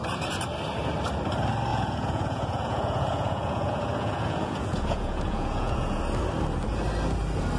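A vehicle travelling along a cobblestone street: steady engine and tyre rumble, with the low rumble growing stronger about halfway through.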